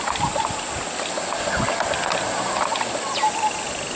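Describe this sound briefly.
Forest ambience: a steady high-pitched insect drone with many short bird chirps and whistled calls scattered through it, and a few sharp clicks.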